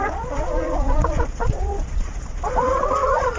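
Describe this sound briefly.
Flock of brown hens clucking as they feed.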